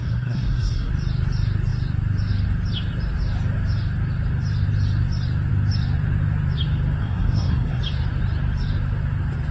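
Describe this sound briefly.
Small birds chirping outdoors: many short, quick, falling chirps, scattered irregularly, over a steady low mechanical hum.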